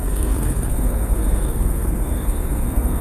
with crickets, car traffic and train